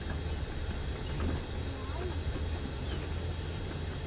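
Steady low rumble of a bus engine and tyres heard from inside the moving bus, with a brief knock about one and a half seconds in. Faint voices murmur underneath.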